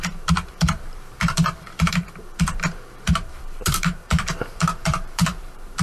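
Computer keyboard being typed at an uneven pace, about a dozen and a half separate keystrokes, some in quick pairs, as a password is entered.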